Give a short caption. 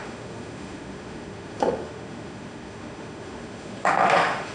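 Spatula knocking and scraping against a stainless-steel mixing bowl and a glass bowl.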